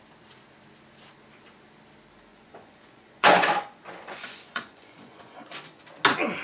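A few sharp knocks and clatters of hard tools and parts being handled and set down: a loud one about three and a half seconds in, lighter taps after it, and another loud clatter near the end.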